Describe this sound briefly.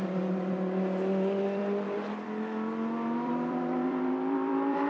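Lamborghini Huracán Performante's naturally aspirated V10 on the stock exhaust, running hard on a race track. After a brief dip its note climbs steadily under acceleration.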